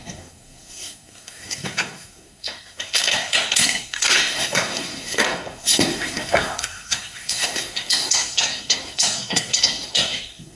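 Metal clinks and knocks as a steel rear brake caliper bracket is set against the hub and its bolts are started by hand. The short, uneven clicks begin about three seconds in and go on irregularly.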